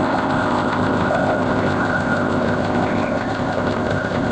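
Small vintage diesel tractor engine running steadily and loudly.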